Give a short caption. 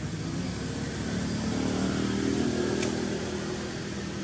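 A motor vehicle's engine passing by.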